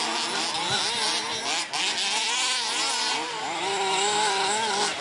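Several radio-controlled off-road buggies racing, their small engines revving up and down and overlapping as they accelerate and brake around the track.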